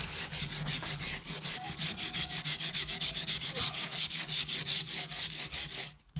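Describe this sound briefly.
Hand wire brush scrubbing flaking paint off the steel rim of a David Brown 996 tractor wheel, in quick, rhythmic back-and-forth strokes.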